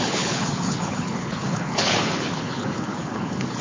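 Small campfire burning with faint crackles, and two short rustling noises, one at the start and another about two seconds in.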